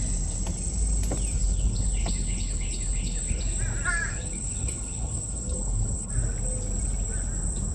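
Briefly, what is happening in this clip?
Insects calling in forest undergrowth: a steady high-pitched whine.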